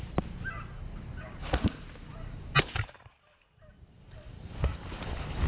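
A few sharp snaps and knocks over a low outdoor rumble, with a brief drop to near silence about three and a half seconds in.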